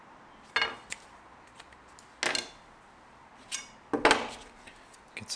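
Small tools and objects being handled on a wooden workbench: about five short clatters and scrapes, the loudest about four seconds in.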